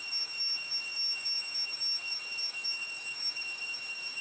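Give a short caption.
Steady, high-pitched insect drone over the even rush of a shallow forest stream.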